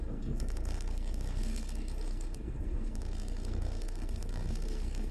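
Toyota car heard from inside the cabin while driving slowly: a steady low engine and road rumble with scattered light ticks over it.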